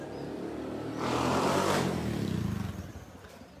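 A motor vehicle's engine passing by, growing louder to a peak about two seconds in and then fading away.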